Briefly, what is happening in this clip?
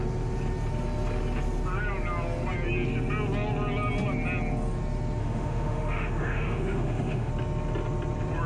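John Deere 5830 self-propelled forage harvester running steadily while chopping corn, heard from inside its cab.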